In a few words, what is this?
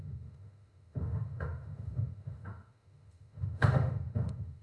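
knocks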